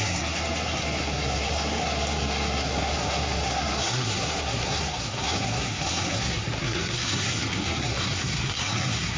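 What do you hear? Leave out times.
Engine of a 1929 roadster pickup hot rod running as it pulls away and drives past, its pitch rising and falling several times with the throttle.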